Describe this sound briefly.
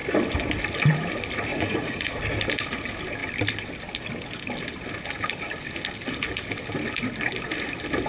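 Underwater ambience picked up by a camera in its housing on a reef.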